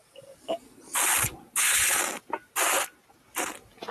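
A sip of whisky being drawn and aerated in the mouth: four short hissing slurps of air sucked through the liquid. The longest and loudest comes about two seconds in.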